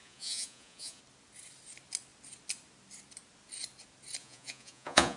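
Scissors snipping again and again as they trim the ends of a yarn tassel to even it. Near the end there is a louder knock, then a longer rubbing sweep, as the scissors are put down and a hand brushes across the cutting mat.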